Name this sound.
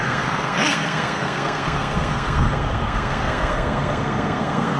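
RC nitro engine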